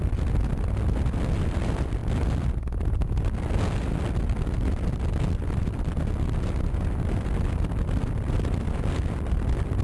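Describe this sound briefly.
Loud, steady wind buffeting the microphone from a moving vehicle, over a low rumble of engine and road noise.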